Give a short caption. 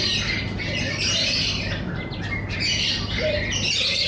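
Caged songbirds chirping and twittering continuously, high-pitched and overlapping.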